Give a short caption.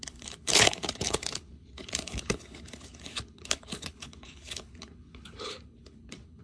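A Topps Chrome Sapphire Edition foil card pack being torn open.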